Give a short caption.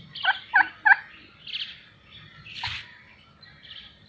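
Domestic turkeys calling.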